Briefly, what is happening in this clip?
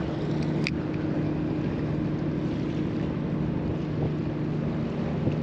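Steady low hum of ship engines across the harbour, with water lapping and light wind on the microphone.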